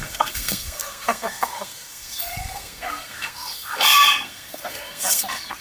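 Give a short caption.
Aseel chickens clucking in a string of short calls.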